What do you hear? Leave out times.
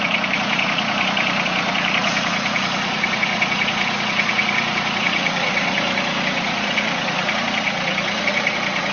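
Compact utility tractor engine running steadily at low speed as the tractor creeps forward.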